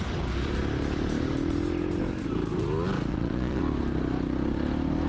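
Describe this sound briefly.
Off-road vehicle engine running while riding, its pitch rising and falling with the throttle, over steady wind and ride noise.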